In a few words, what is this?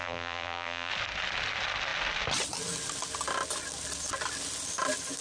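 frying pan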